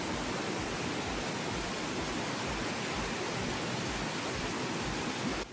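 Steady rush of churning water in a jetted pool, cutting off abruptly near the end.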